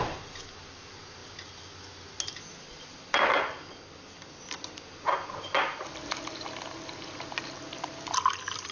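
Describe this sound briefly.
Tea being made by hand.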